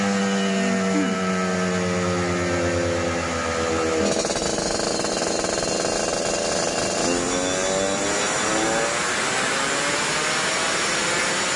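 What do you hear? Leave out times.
Yamaha RX-King 135 cc two-stroke single-cylinder engine running hard on a dynamometer through an aftermarket racing exhaust.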